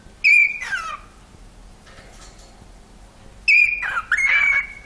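Cockatiel calling in two loud bursts, about half a second in and again about three and a half seconds in: shrill whistled notes that slide down in pitch, the second burst longer and more varied.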